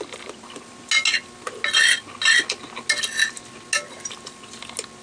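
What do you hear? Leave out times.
Metal spoon clinking and scraping against a plate of scrambled eggs in short, irregular ticks, with quiet chewing in between.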